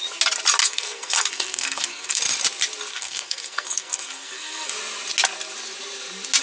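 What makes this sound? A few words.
angle grinder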